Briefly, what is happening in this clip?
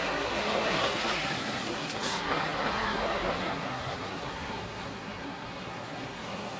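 Road traffic.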